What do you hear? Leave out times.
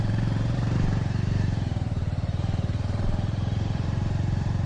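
Motorcycle engine running as the bike is ridden over a rough dirt track.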